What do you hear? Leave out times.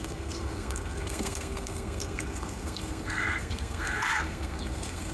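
House crows cawing.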